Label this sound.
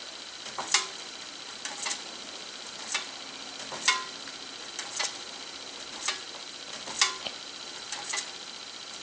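fan blade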